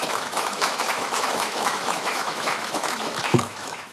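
Audience applauding in a large hall, the clapping thinning out near the end.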